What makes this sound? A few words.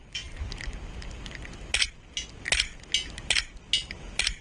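rifle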